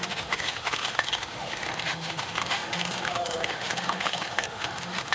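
Wooden spoon stirring wet batter in a stainless steel bowl: quick clicks and scrapes of the spoon against the metal with a wet slapping of the batter. The sound drops out briefly near the end.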